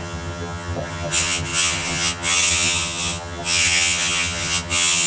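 Fishing reel buzzing as line is pulled off it by a fish taking a sturgeon rig and running. It starts about a second in and comes in several long runs with short pauses between.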